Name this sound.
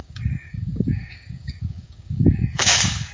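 air rifle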